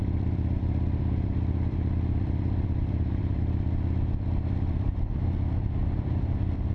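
Cruiser motorcycle's V-twin engine running at a steady highway speed, with a continuous rush of wind and road noise.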